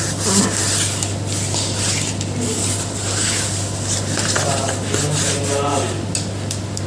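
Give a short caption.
Cloth rubbing across a laptop screen and its plastic bezel, with small handling clicks and knocks.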